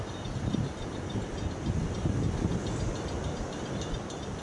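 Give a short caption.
Outdoor ambience picked up by a walked handheld camera.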